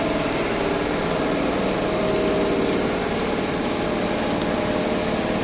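Shizuoka Railway 1000 series electric train standing with its power on, its onboard equipment giving a steady mechanical hum.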